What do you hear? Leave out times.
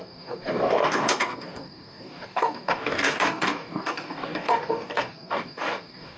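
Steel clanking and rattling in irregular clusters as the frame and springs of a 330 Conibear body-grip trap are handled and worked during spring replacement. A steady high cricket trill runs underneath.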